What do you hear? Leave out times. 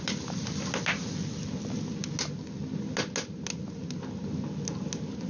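Wood fire crackling inside a wood stove: scattered sharp snaps and pops at irregular intervals.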